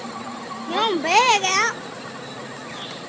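A child's high, wavering wordless cry, rising and falling in pitch, lasting about a second and starting about half a second in.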